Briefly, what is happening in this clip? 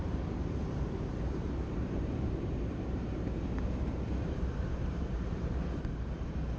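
Steady low rumble of wind buffeting the microphone on an open fishing boat, with a faint steady low hum underneath.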